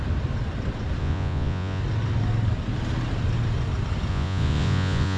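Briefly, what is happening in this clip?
Street traffic: motor vehicle engines running.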